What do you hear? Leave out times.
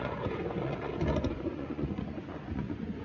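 Close thunder.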